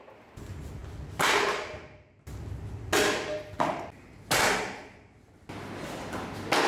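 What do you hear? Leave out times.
Wooden boards cracking as they are broken by children's taekwondo kicks.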